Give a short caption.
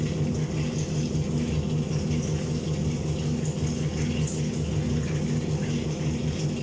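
Chicken frying in oil in a pan on a gas stove, sizzling over a steady hum from the kitchen range hood's exhaust fan, with a few light clicks of a utensil against the pan.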